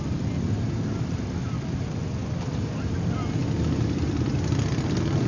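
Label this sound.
motorcycle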